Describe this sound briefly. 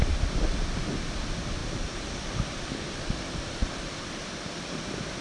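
Steady rushing of a small rocky mountain river.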